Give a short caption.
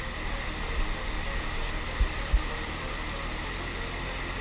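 Whitewater rapids of a river in flood rushing steadily.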